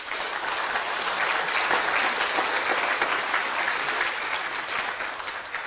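Audience applauding, with many hands clapping. It starts suddenly and dies away near the end.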